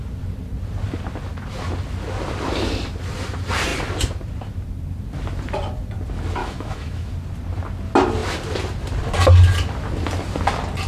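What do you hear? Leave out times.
Rustling and scattered light wooden clicks and knocks as kindling and sticks are handled and set in a small steel wood stove's firebox.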